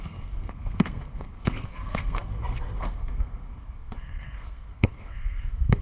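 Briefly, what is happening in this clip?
Basketball bouncing on an outdoor hard court during one-on-one play: sharp, irregular dribble thuds with sneaker steps, and a few short calls from the players.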